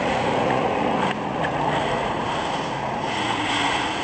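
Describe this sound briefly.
A dog rooting through a pile of dry fallen leaves, making a steady, continuous rustling and crunching.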